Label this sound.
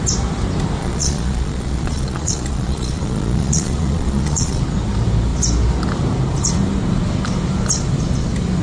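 bird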